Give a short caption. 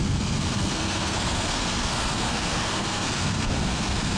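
Thunderstorm wind buffeting the microphone: a steady rushing noise with a heavy, shifting low rumble.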